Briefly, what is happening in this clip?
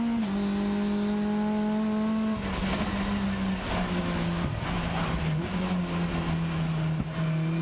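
Mitjet race car's engine heard from on board at racing speed.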